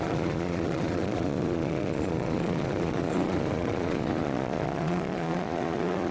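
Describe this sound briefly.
Dirt bike engine running under load while riding a trail, its pitch rising and falling with the throttle. The sound is loud and continuous.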